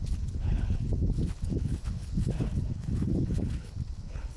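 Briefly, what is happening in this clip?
Footsteps and handling noise from a hand-held phone camera while walking outdoors: scattered clicks and knocks throughout.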